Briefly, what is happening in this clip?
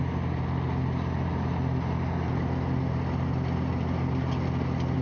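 Combine harvester engine running steadily as it unloads and cuts barley, a constant low drone.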